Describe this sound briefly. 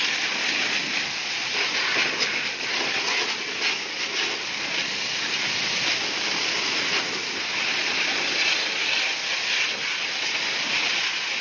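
High-pressure washer jet hissing as it sprays a motorcycle's wheel, exhaust and engine, rinsing off the cleaner.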